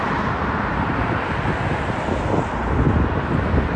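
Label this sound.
jet airliner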